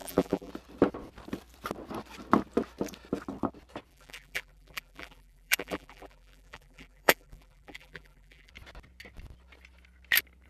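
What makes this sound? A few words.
stretch wrap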